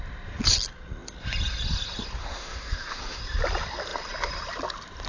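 A spinning reel cranked steadily to retrieve a lure, its gears whirring with fine rapid clicks, after a brief sharp swish about a second in. Low wind rumble on the microphone underneath.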